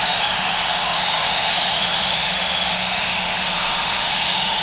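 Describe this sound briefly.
Large concert crowd cheering steadily, with many whistles and whoops rising and falling over the roar, and a faint steady hum underneath.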